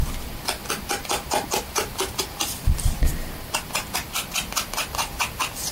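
Sponge dauber dabbed and scraped along the edge of a small card stock piece to ink it, a quick run of faint ticks about four or five a second that stops shortly before the end.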